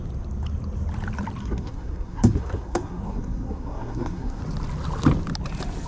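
A small boat being paddled down a river: a steady low rumble of water and movement, broken by about five sharp knocks, likely the paddle striking the hull.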